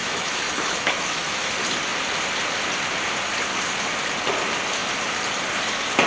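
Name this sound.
rain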